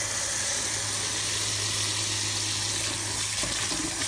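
Kitchen tap running steadily onto fresh mint and lemongrass in a bowl of water, rinsing off garden dirt. Near the end a hand swishes through the leaves in the water, adding uneven splashing.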